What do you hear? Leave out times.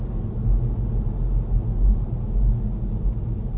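Road and engine noise inside a moving car's cabin: a steady low rumble with a faint whine above it.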